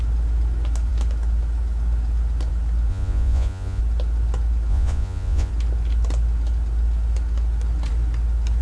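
A steady low hum with faint, irregular clicks and ticks, a few a second, from gloved hands gripping and tilting a paint-covered canvas.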